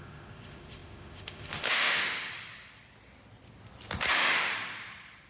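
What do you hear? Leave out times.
Shin kicks landing on a bundle of taped wooden slats.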